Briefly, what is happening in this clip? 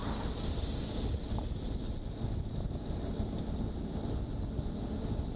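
Wind rushing over the microphone of a moving motorcycle, with the engine running steadily underneath.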